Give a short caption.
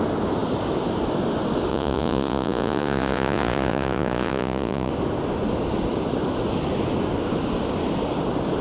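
Ocean surf breaking and washing up a sandy beach.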